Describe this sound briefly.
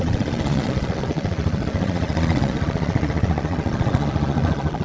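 Motor of a small wooden river boat running steadily under way, a constant low drone with no change in speed.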